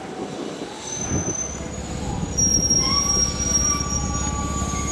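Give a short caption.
Sanyo 3000 series electric train running into the station with high-pitched wheel and brake squeal. After a cut, it pulls away with a traction-motor whine that slowly rises in pitch.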